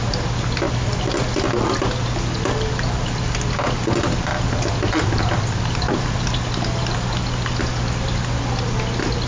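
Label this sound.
clicks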